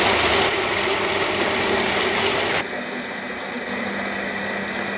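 Steady running noise of processing machinery, an even hum and hiss, which drops and turns duller about three seconds in.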